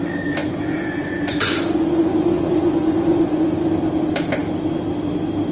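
Steady low hum of an off-grid solar inverter working hard under a cooktop's load, near its full capacity. A few light clicks break it, the sharpest about one and a half seconds in.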